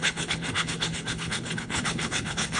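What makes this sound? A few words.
scratch-off ticket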